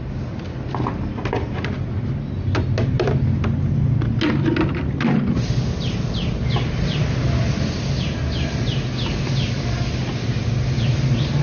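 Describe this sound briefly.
A knife blade cutting through a large thin-walled plastic water bottle, a dense run of small crackling clicks as the plastic gives.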